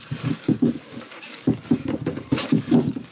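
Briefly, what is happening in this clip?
Pliers gripping and wrenching at a plastic RV shower drain fitting that has been glued on: an irregular run of clicks, knocks and crunches.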